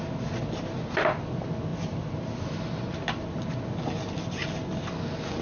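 Small tabletop handling sounds: a metal spoon set down on a plastic plate with a sharp double clack about a second in, then a lighter tap later. A paper napkin rustles near the end.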